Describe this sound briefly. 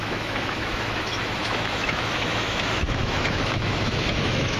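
Lifted off-road van driving slowly over a dirt track: engine running and tyres on dirt, a steady noisy rumble with a low hum that grows louder as the van comes up to and over the camera.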